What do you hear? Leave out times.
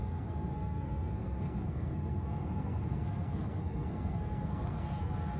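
Cabin noise over the wing of a Boeing 787-8 climbing out after takeoff: a steady deep roar of its Rolls-Royce Trent 1000 engines and rushing air, with a thin steady whine held through it.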